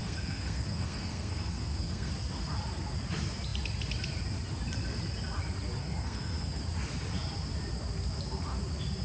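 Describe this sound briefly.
A steady insect chorus: two unbroken high-pitched drones over a low rumble.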